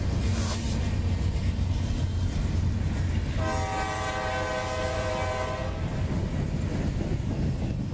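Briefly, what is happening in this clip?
CSX freight train passing.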